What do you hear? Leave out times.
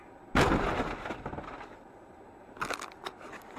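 A vehicle collision.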